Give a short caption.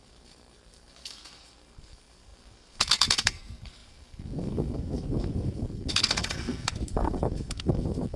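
Airsoft rifle firing four short full-auto bursts of rapidly clattering shots.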